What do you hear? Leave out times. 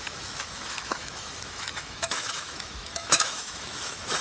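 Small clicks and rustles of hands handling food packets and a metal camp mug, over a steady hiss.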